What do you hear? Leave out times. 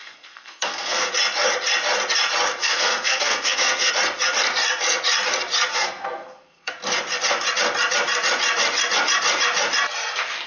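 Hand-made sen scraper shaving forge scale and steel chips off a sword blade clamped in a vise: a dense scraping chatter, stroke after stroke.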